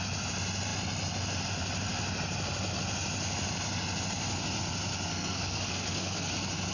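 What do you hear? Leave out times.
Small engine-driven soybean thresher running steadily under load as dried soybean plants are fed into its drum.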